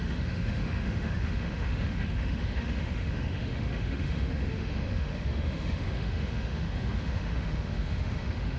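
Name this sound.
freight train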